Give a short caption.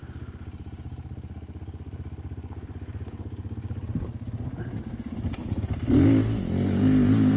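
Enduro motorcycle engine revving hard, its pitch rising and falling under throttle.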